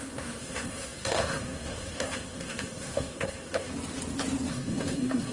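Spatula clicking and scraping against a nonstick pan while stirring a thick chicken mixture: faint, irregular clicks, the loudest about a second in.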